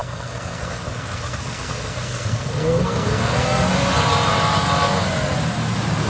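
An off-road 4x4's engine revving under load. It builds in loudness and rises in pitch about two seconds in, holds high, then eases off near the end.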